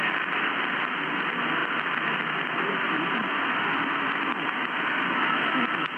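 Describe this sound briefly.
Weak long-distance medium-wave signal on 1251 kHz heard through an AOR AR5000 communications receiver in LSB mode: steady, muffled static and hiss with a faint voice buried underneath.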